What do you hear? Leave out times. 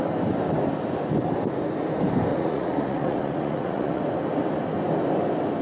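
Steady distant rumble of vehicle noise.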